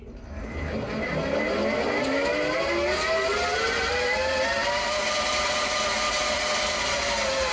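Milling machine spindle motor speeding up, its whine rising in pitch for about four seconds, then running steady and dropping slightly near the end as the end mill is traversed through the metal to cut a channel.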